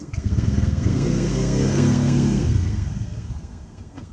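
Engine of a passing vehicle: it swells up shortly after the start, runs loud for a couple of seconds with its pitch creeping upward, then fades away.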